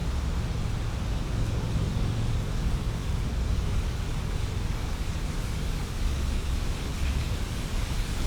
Badesee Madlow, Cottbus - wind in bush
pond in the park, no poeple around, wind in a hazelnut bush
(Sony PCM D50, Primo EM172)